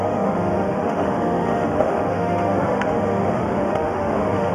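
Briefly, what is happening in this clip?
Steady hum and air noise of a glovebox isolator's ventilation running, with faint crinkles and clicks of sterile paper wrap being unfolded by gloved hands.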